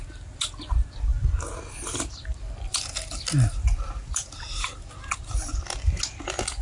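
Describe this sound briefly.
A person chewing and biting food close to the microphone, eating duck and mushroom soup, with many irregular small smacks and clicks.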